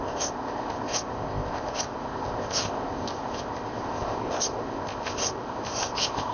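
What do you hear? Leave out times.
A knife peeling and cutting a fresh Korean pear.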